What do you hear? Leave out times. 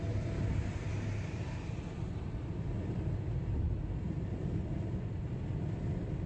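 Steady road and engine rumble inside a moving car's cabin.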